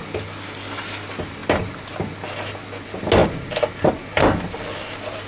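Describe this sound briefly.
Scattered metal clunks and clicks as an oil burner is fitted back onto the boiler's mounting flange and secured.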